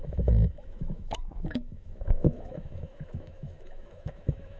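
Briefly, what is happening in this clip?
Muffled rushing and sloshing of water heard from a camera inside an underwater housing as a spearfisher swims, swelling and fading, with many sharp clicks and knocks from gear touching the housing.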